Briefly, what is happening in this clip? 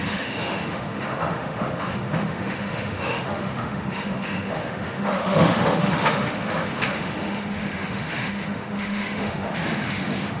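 Freight train cars (loaded centerbeam lumber flatcars and tank cars) rolling past.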